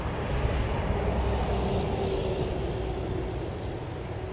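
Distant thunder rumbling low and slowly fading, with crickets chirping faintly and steadily in the background.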